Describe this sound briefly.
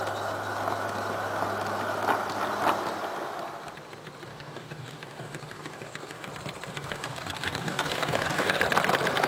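Small-scale live-steam garden railway train running on its 32 mm gauge track: carriage wheels rolling over the rails in a steady rattling rumble, with two sharp clicks. After a drop in level, a fast ticking beat grows louder as the train runs past.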